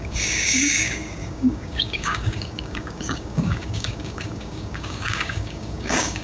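A small dog crunching and chewing pieces of raw cucumber, a run of short wet crunches and clicks, with a short loud hissing rush about half a second in.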